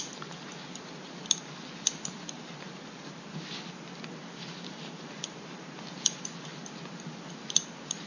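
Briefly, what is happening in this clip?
Light, irregular clicks and soft rustle of a metal crochet hook and yarn being worked into double crochet stitches.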